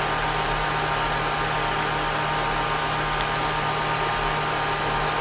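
Steady electrical hum with a constant hiss.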